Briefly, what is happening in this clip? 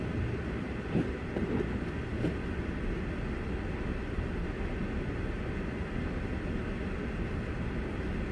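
Steady rumble of a car's engine and tyres on a snow-covered road, heard from inside the cabin, with a few scattered knocks.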